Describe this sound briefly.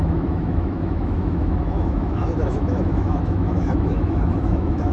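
Road and engine noise inside a Toyota sedan's cabin while driving through a tunnel: a steady low rumble with a faint hum.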